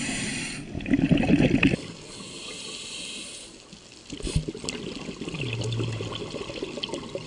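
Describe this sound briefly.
Scuba divers breathing through regulators underwater.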